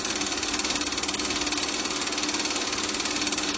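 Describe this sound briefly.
Super 8 film projector running: a steady motor whir and hum with several constant tones, unchanging throughout.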